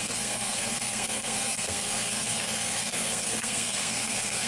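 Chicken pieces coated in soy and oyster sauce sizzling in a hot, oily wok: a steady sizzle with occasional small crackles, over a low steady hum.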